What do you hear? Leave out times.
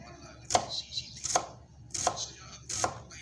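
Kitchen knife slicing a red onion on a plastic cutting board, each cut ending in a short knock of the blade on the board.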